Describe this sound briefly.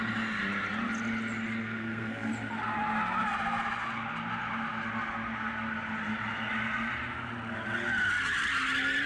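Toyota Chaser JZX100's straight-six engine revving up and down while drifting, with the tyres squealing almost continuously as the car slides around in circles.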